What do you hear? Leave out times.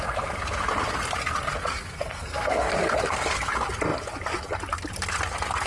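Muddy water and silt pouring and trickling out of a tipped plastic jug into a wire basket strainer holding live eels, with uneven splashes and small clicks.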